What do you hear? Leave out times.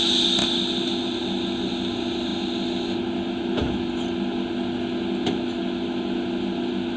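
TIG welder tack-welding thin stainless steel exhaust tube sections held in a jig.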